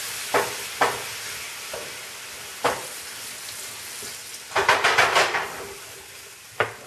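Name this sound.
frying pan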